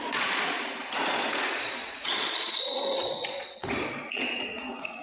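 Badminton rally: racket strings striking a shuttlecock, several sharp hits about a second apart that ring on in a large hall, mixed with high squeaks of court shoes on the floor in the second half.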